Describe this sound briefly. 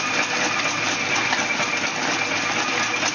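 Dogmills Quinlent edition slatmill turning under a running Staffordshire Bull Terrier: a fast, continuous clatter of slats. Over it runs a high whine that slowly sinks in pitch.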